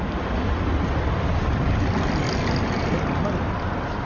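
Steady low rumble of city street traffic noise, even throughout with no distinct events.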